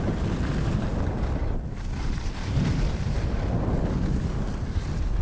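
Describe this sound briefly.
Loud wind buffeting the camera microphone during a fast downhill ski run, with the hiss of skis sliding over snow swelling and fading through the turns.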